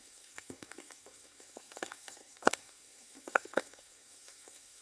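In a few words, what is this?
tapping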